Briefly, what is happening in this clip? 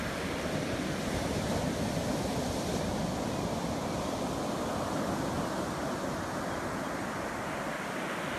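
Ocean surf: small waves breaking and washing up over a sandy beach, a steady rushing that swells and ebbs slowly as each set comes in.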